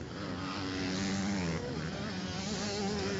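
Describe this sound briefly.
125cc two-stroke motocross bike engines revving hard as riders race past, the engine note rising and falling in pitch.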